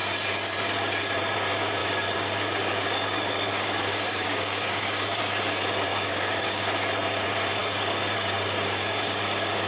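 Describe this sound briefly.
Sandpaper rubbing against a wooden spindle spinning on a wood lathe: a continuous hiss that swells and fades with the pressure of the hands, over the lathe motor's steady hum.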